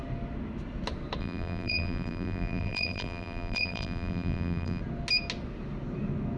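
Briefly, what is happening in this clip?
Keypad beeps from a Mucar TPMS T90 tyre-pressure sensor tool as its buttons are pressed to scroll through menus. There are about thirty short, high single beeps at irregular spacing, some coming in quick runs of two to four.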